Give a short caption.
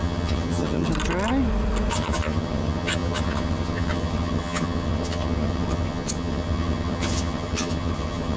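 Bucket truck engine idling steadily with a low hum, while fiber cable and enclosure hardware are handled, giving scattered light clicks and taps.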